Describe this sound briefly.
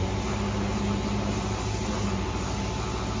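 A power sander running steadily as it sands and shapes the hub of a wooden propeller, with a low machine hum underneath.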